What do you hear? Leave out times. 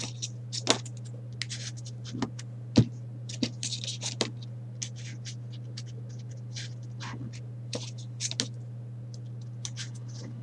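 Folded printer-paper 3D origami pieces rustling and clicking softly as they are picked up and pushed into place on the model, a scatter of short scratchy sounds over a steady low hum.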